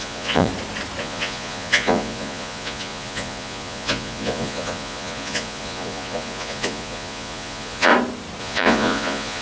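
Irregular small clicks and snaps of plastic wiring connectors being worked on a boiler's control circuit board, with three louder snaps near the end.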